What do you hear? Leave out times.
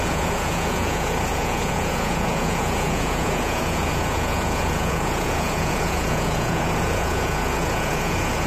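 Helicopter on the ground starting up.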